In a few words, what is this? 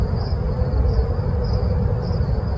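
cricket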